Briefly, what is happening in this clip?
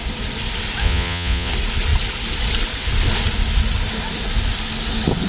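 Wind buffeting the microphone over a steady rush of surf.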